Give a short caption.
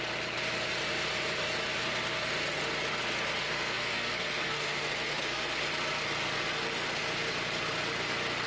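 Gas-engine portable band sawmill running steadily under load as its band blade cuts a slab through a very hard pecan log. The sound is a constant engine drone with a steady higher whine over it.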